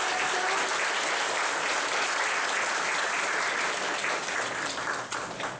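Audience applauding, a dense wash of clapping that thins to scattered claps and dies away over the last two seconds.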